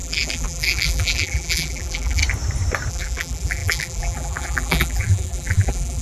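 A cat crunching dry kibble from a dish: faint, irregular crunches and clicks, with a sharper click about four and a half seconds in.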